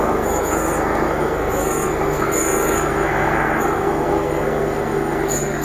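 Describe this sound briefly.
A DB Class 642 Siemens Desiro diesel multiple unit approaches, its diesel engines giving a steady drone that grows louder as it draws near.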